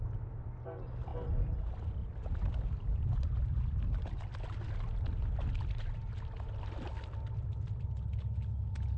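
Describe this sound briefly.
A hooked largemouth bass splashing and thrashing at the surface as it is reeled in close to the bank.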